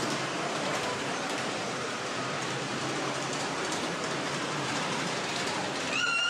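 Steady hall noise with faint background voices, while model trains run on the layout. About six seconds in, a high-pitched call starts, stepping up in pitch and then dropping to a lower held note.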